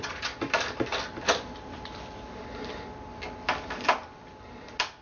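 Irregular clicks, taps and scrapes of a small screwdriver working at the metal case and rear fan panel of a Synology DS1815+ NAS, with several sharper clicks among lighter ticking.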